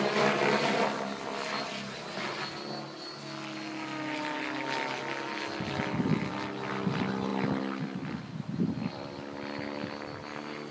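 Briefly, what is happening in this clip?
Electric 700-size Synergy E7SE RC helicopter in 3D flight.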